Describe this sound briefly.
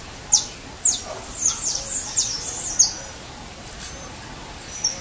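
Saffron finch (canário-da-terra) calling.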